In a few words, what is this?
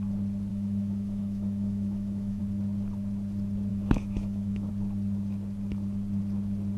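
electrical hum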